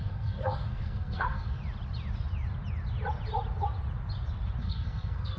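Birds chirping, with a few lower calls, over a steady low rumble.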